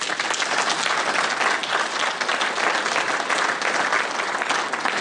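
A roomful of seated people applauding, many hands clapping together steadily, in approval of a proposal put to the meeting.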